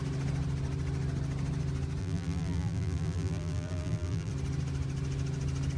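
Helicopter engine and rotor running with a steady, even drone of low tones, heard from inside the cabin as it lifts off and climbs.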